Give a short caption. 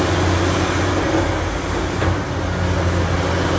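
Cat 6015B hydraulic mining excavator's diesel engine running steadily with a deep hum as it digs and loads rock.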